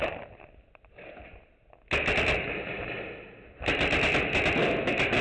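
Paintball markers firing in rapid strings of shots: a short burst about one and a half seconds in, then continuous rapid fire from about three and a half seconds in, the shots packed so close they merge into a dense rattle.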